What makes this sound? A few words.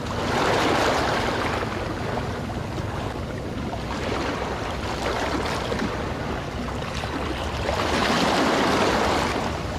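ocean waves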